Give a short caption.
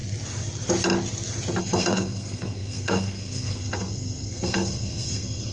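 A plastic spatula pressing and scraping a puffed paratha in an oiled non-stick frying pan.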